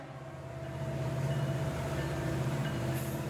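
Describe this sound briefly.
Freight train's diesel locomotives rumbling louder as they approach and pass close by. The lead locomotive's air horn sounds long, long, short, long: the grade-crossing signal.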